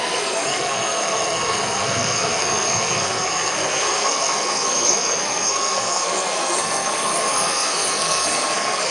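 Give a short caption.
Small turbine engines of radio-controlled F-15 and F-22 model jets running at low power on the ground, a steady high whine with pitches that drift up and down as the throttle moves.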